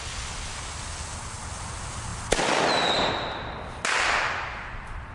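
Cube-shaped Kanonenschlag firecracker (a salute) exploding with a single sharp bang about two seconds in, after a steady hiss. A second sudden burst of noise follows about a second and a half later.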